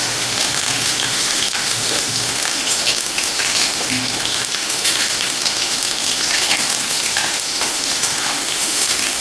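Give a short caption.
Batter-coated chicken pakora pieces deep-frying in hot oil.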